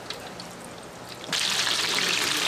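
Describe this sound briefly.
Battered twigim deep-frying in hot oil.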